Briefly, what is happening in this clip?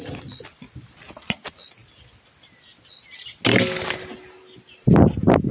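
A pigeon cooing loud and close.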